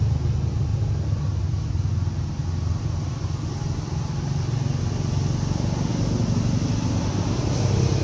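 Steady low mechanical hum, like an engine or motor running, under a constant hiss; it does not change.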